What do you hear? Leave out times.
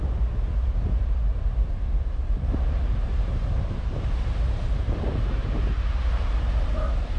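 Wind buffeting the microphone on the open deck of a ferry under way, over a steady low rumble and the rushing of the churning wake below.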